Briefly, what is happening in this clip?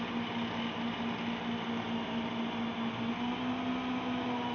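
Massey Ferguson tractor's diesel engine running steadily while it powers a tractor-mounted backhoe digging soil.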